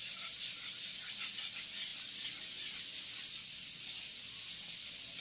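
A spoon stirring thick peanut sauce as it simmers in a pan, over a steady hiss.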